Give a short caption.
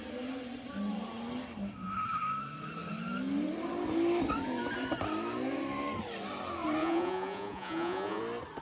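Nissan S13's stock RB25DET turbocharged straight-six revving up and dropping back over and over while drifting, with the rear tyres skidding and squealing.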